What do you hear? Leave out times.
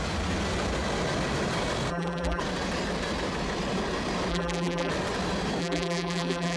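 CSX freight train's cars rolling past: a steady rumble and clatter of wheels and cars.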